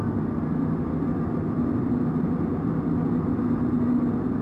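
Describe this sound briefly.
Alstom NS-16 metro train running, heard from on board: a steady rumble and whir with faint running tones.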